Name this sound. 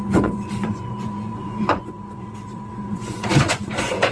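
wooden strips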